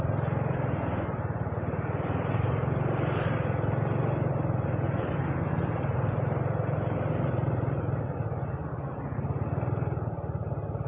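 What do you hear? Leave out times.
Motor scooter running while riding in traffic, with wind rushing over the microphone.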